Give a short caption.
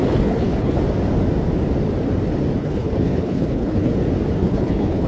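Ocean surf breaking on the rocks and washing up a sandy beach: a steady roar.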